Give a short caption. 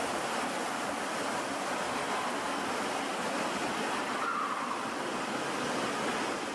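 Osaka Metro Midosuji Line subway train pulling into an underground platform: a steady rumble and rush of wheels and running gear.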